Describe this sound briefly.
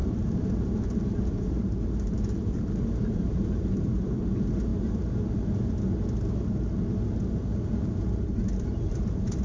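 Cabin noise inside a Boeing 737 rolling along the runway just after landing: a steady low rumble of the engines and the wheels on the pavement.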